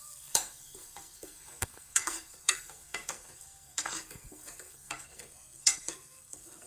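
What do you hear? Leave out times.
Metal ladle scraping and knocking irregularly against a black kadhai as boiled gram-flour dumplings (gatte) are stirred into a hot, sizzling spiced masala, with a faint sizzle underneath.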